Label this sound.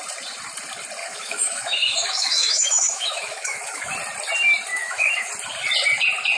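water and birds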